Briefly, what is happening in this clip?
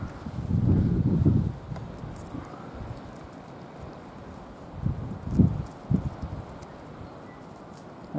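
Wind gusting on the microphone in swells.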